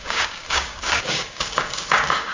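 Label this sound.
knife chopping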